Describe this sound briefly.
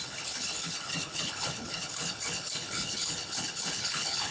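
Wire whisk beating béchamel sauce in a stainless steel pot: a fast, steady clinking and scraping of the wires against the pot.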